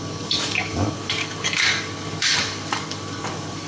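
Olive oil poured into a hot frying pan of bread sticks, crackling and spitting in a string of sharp, irregular pops.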